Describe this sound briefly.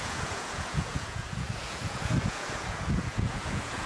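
Seaside wind ambience: wind buffeting the microphone in irregular low rumbles over a steady hiss of breeze and distant surf.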